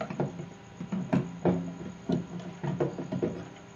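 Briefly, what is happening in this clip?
Irregular metal knocks and clicks as a replacement magnetron is set into a microwave oven's opened chassis, with several loud hits among smaller clatter.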